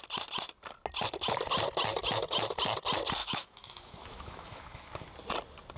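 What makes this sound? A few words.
airsoft rifle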